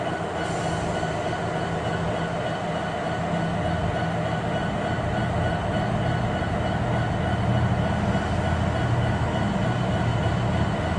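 Diesel locomotive engines running steadily, growing gradually louder as the tank train begins to roll, over the rumble of the rail cars.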